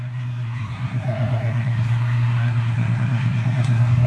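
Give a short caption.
Nissan Patrol Y62's V8 engine running steadily under load as it drags itself and the caravan out of a bog hole.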